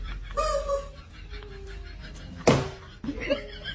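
Laughter in the first second, then a single sharp smack about two and a half seconds in, the loudest sound here: a swung leather belt striking.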